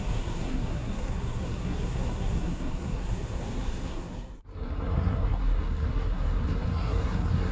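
Diesel engine and road noise of a private bus, heard from inside the cab beside the driver: a steady low drone as the bus drives. The sound dips and drops out for a moment about four and a half seconds in, then resumes.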